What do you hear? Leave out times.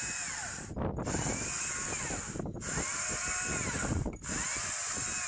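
Stihl MSA 200 C battery chainsaw cutting through a log: the electric motor and chain whine, rising and falling in pitch as the chain bites into the wood.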